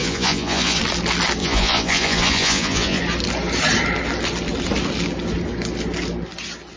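Candy wrapper crinkling and tearing as it is worked open by hand, a run of sharp crackles, loudest about one and a half and three and a half seconds in, dying away near the end.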